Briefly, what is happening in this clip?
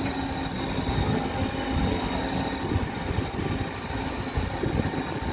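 Caterpillar 428 backhoe loader's diesel engine running steadily as the backhoe digs, with a thin high whine over the drone and a few sharp knocks.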